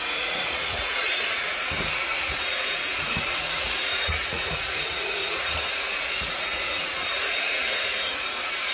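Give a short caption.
Household vacuum cleaner running steadily.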